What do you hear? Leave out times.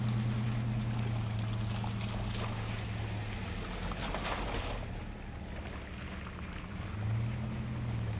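A 4x4's engine pulling along a muddy trail.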